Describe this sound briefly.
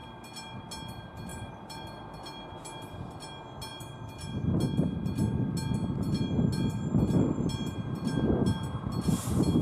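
AŽD 71 level-crossing warning bell.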